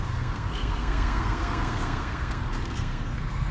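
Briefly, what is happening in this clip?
Steady low rumble of street traffic, with faint scattered clicks over it.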